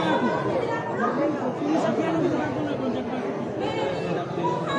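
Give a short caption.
Several voices talking over one another, with no pause.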